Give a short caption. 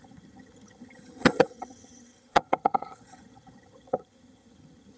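Underwater sound with a faint hiss and irregular sharp knocks and clicks.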